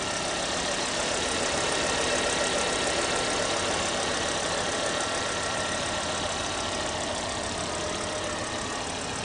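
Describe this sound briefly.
2008 Volvo 40 Series inline five-cylinder petrol engine idling steadily.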